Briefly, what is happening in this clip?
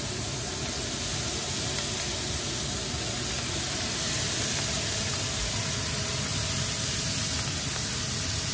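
Head-on shrimp in olive oil sizzling steadily on a smoking-hot flat griddle pan.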